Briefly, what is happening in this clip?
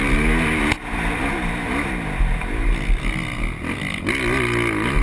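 KTM motocross bike engine revving hard, its pitch rising and falling over and over as the rider works the throttle and gears around the track, with a few sharp knocks along the way.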